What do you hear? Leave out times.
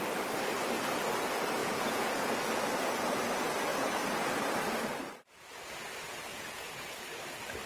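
Steady rushing of running water.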